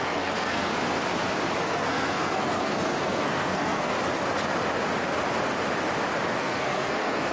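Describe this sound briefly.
Ocean surf breaking and washing up a sandy beach: a steady rushing wash with slow, gentle swells in loudness.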